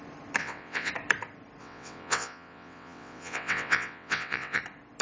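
Keystrokes on a computer keyboard, a run of quick key clicks, a single sharp press about two seconds in, then a longer run of clicks: typing the login name 'root' and then the password at a Linux console login.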